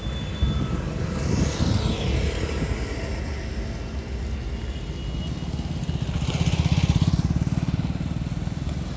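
Motor vehicles passing on a road. One goes by with a falling sweep about one and a half seconds in, and a louder engine passes close around six and a half to seven and a half seconds in, over a steady traffic rumble.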